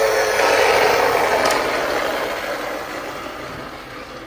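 Toy Mini Cooper police car rolling across a tiled floor after a push, its plastic wheels making a steady rolling noise that fades gradually as it runs away.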